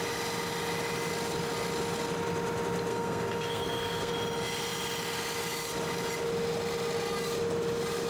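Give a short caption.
Bandsaw running and cutting wood, the noise of the blade in the wood over a steady motor hum.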